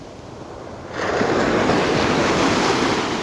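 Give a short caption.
Ocean surf breaking and washing up a sandy beach.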